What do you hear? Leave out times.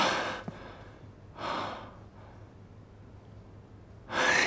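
A person breathing out heavily: four short sighing breaths, the last two close together.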